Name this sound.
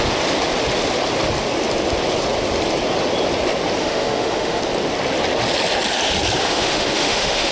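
ocean waves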